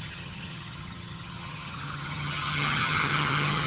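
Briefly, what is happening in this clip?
Cessna 182P Skylane's Continental O-470 six-cylinder piston engine and propeller running at low power.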